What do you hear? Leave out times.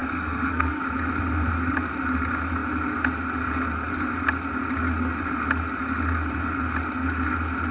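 Steady rumbling noise of a bicycle ride as picked up by a bike-mounted camera's microphone: wind and tyre-on-asphalt rumble, with a few faint clicks scattered through.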